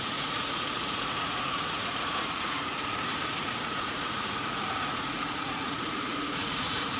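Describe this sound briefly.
Belt-driven band saw running steadily with a steady high-pitched tone as its blade rips lengthwise through a log.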